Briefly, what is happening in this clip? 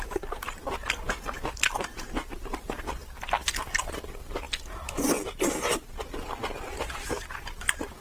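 Close-up eating sounds of a person slurping spicy noodles from chopsticks and chewing, with many short wet smacks and clicks.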